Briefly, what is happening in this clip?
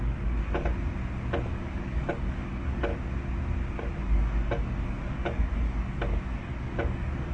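Computer score playback of snare-drum stick-control exercises: a steady run of evenly spaced, sharp ticks, over a steady low hum.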